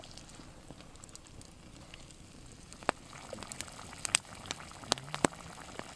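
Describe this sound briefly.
Wood campfire crackling with scattered sharp pops, over the low simmer of a camp oven of stew on the coals.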